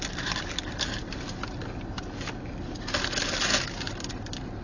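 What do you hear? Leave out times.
A crunchy hard-shell taco being bitten and chewed close to the microphone, with many small sharp crackles.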